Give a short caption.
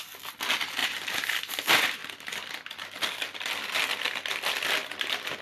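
Foil blind bag crinkling and crackling as it is handled and pulled open by hand.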